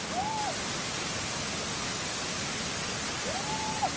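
Waterfall cascading over rocks, a steady, loud rush of water. Two short rising-and-falling vocal whoops come through it, about half a second in and again near the end.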